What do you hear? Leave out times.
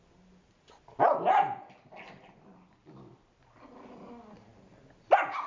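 A Chihuahua and a pitbull puppy play fighting, with bursts of barking and growling.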